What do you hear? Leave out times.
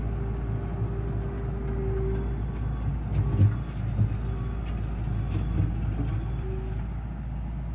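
Skid steer engine running steadily as the machine reverses.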